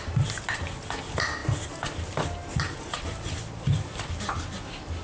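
Wooden rolling pin rolling out dough on a granite countertop, giving a run of irregular knocks and clicks about two to three a second that thin out near the end.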